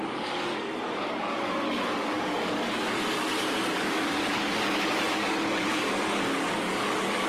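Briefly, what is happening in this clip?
A pack of Stadium Super Trucks racing past, many V8 engines running loud together, their overlapping pitches rising and falling as the trucks accelerate and pass.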